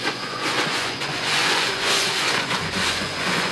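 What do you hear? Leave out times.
Nylon fabric rustling and crinkling, with scattered clicks and scrapes, as gear is pulled and handled out of an insulated delivery backpack.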